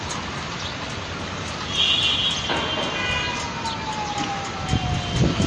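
Steady rushing cabin noise with a thin whine. Halfway through, the whine slides slowly down in pitch. About two seconds in there is a brief cluster of higher tones, and there are a few low thumps near the end.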